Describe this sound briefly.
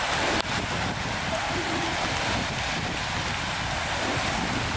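Traffic on a wet city road: a steady hiss of car tyres on rain-soaked tarmac.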